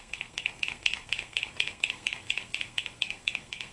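Plastic pump dispenser on a tinted-moisturizer bottle clicking rapidly and evenly, about six clicks a second, as it is pumped over and over without giving out any product: the pump has not yet primed.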